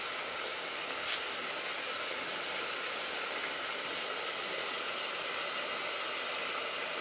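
Mutton frying in oil in an open pressure-cooker pot, a steady sizzling hiss.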